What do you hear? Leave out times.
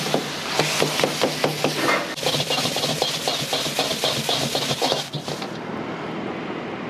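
A metal ladle clanking and scraping rapidly against a wok, with food sizzling over a gas burner, as rice is stir-fried.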